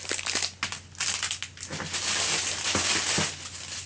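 Clear plastic bag crinkling and papers rustling as a junk journal kit is handled and pushed into the bag. The crackling is dense for the first two seconds, then gives way to a few softer rustles.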